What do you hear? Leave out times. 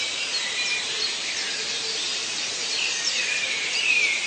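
Natural ambience of many birds calling, with short overlapping chirps and whistles, mixed with short high buzzing calls over a steady hiss.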